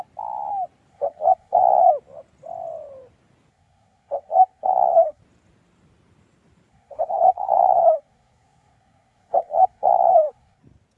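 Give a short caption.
Spotted dove (tekukur) cooing over and over.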